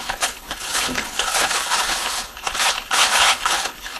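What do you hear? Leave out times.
Cardstock rustling and scraping as a folded card base is handled and turned in the hands, with many small clicks of paper against paper.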